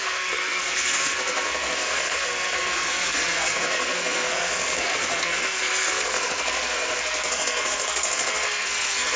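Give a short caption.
Handheld immersion blender motor running steadily, its blade beating raw eggs in a stainless steel bowl.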